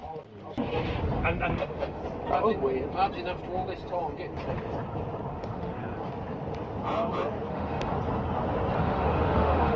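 Leyland Titan PD2 double-decker bus's diesel engine running as the bus drives off and gets under way, growing louder near the end, with passengers' voices chatting over it.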